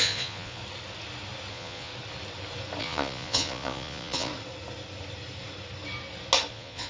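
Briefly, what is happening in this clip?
Slotted steel spatula stirring peas, mashed potato and chopped vegetables in a metal pan: scraping.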